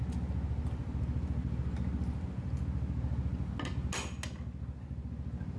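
A steady low mechanical hum, with metal chopsticks and a spoon clinking against dishes and a stainless steel rice bowl: three quick clinks about three and a half seconds in and one more near the end.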